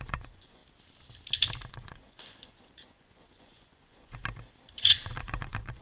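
Straight-pull bolt of a K31 rifle being worked by hand between shots: sharp metallic clicks and clacks as the bolt is drawn back and the spent case is ejected, about one and a half seconds in. The loudest clack comes about five seconds in, as the bolt is run forward again.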